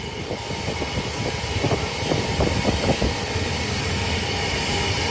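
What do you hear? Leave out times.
Jet aircraft engines running at an airfield.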